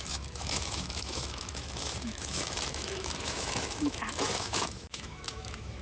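Plastic packaging crinkling and rustling as it is handled, with a run of sharp crackles about three and a half to four and a half seconds in.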